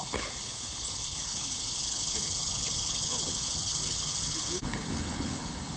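A steady, high-pitched insect drone from the trees, swelling in the middle and dropping off suddenly about four and a half seconds in. About half a second in comes one sharp slap, a flying disc being caught.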